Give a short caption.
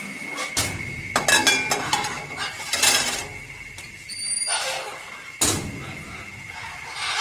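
Captive macaws giving short, harsh squawks, about a dozen of them spread through.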